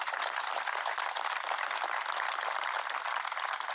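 Audience applauding, many hands clapping at once.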